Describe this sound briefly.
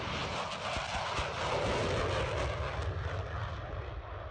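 Jet fighter's engines in a low, fast pass.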